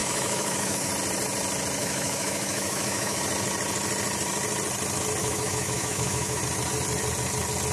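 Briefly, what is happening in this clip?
HighTex 7273PLK/R extra heavy-duty automatic bar-tacking sewing machine running at high speed, stitching a bar tack through thick safety rope with a dense, rapid needle rhythm.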